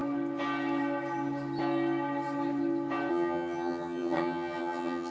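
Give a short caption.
Church bells pealing from the tower: repeated strikes over long, overlapping ringing tones.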